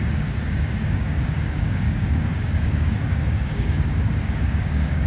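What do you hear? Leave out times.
Insects droning steadily with one thin high-pitched tone, over a constant low rumble.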